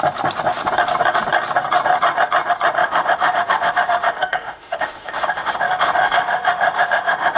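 Stone mano scraped rapidly back and forth across a stone metate, grinding cacao paste: a fast, even rasping rhythm that pauses briefly about halfway through. This is the fast final grind that refines the liquid cacao paste until it is silky smooth.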